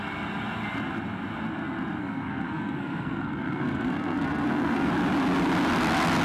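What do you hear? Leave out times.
A full start line of motocross bikes with engines running.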